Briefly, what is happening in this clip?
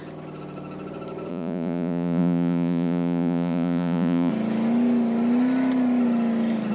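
A vehicle engine revving.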